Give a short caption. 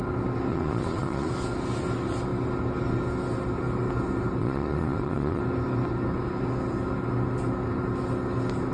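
Steady hum inside a stopped electric commuter train car, with several held tones and no change in pitch or level.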